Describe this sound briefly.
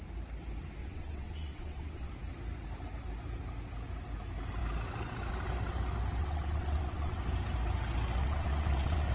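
Class 37 diesel locomotive's English Electric V12 engine approaching: a steady deep rumble that grows louder.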